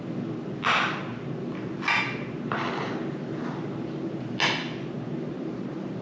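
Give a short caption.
Dishes and utensils clinking while a slice of cake is served.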